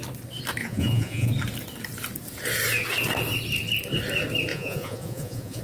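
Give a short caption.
A dog eating soft mashed sweet potato and meat from a stainless steel bowl: quiet wet chewing and licking made of many small clicks.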